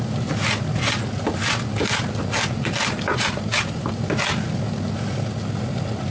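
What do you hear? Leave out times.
A chef's knife chopping red onion on a cutting board.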